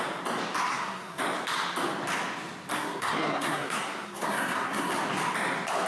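Table tennis rally: the celluloid ball clicking off bats and table, about two hits a second, each hit echoing briefly in a large hall.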